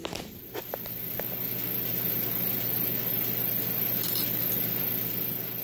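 Vintage electric sewing machine running under the foot pedal as it stitches a seam, with a steady motor hum and needle clatter. A couple of clicks come first, then the machine starts about half a second in, builds up and eases off near the end.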